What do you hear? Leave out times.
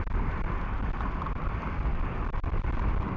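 Road traffic and wind rushing over the microphone of a moving bicycle.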